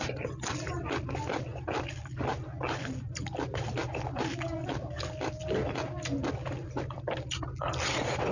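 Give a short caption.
Close-miked eating: wet chewing and biting of spicy pork ribs and rice eaten by hand, a steady run of short clicks and crunches, over a steady low hum.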